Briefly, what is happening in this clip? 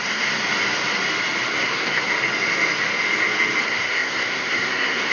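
OO-gauge model trains running on the layout.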